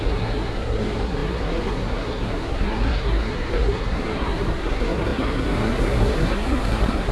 太平區太堤東路99號, Taichung City - Next to the gravel yard
Next to the gravel yard, Traffic sound, Sand treatment plant, Binaural recordings, Sony PCM D100+ Soundman OKM II
Taiping District, Taichung City, Taiwan, 1 November, ~17:00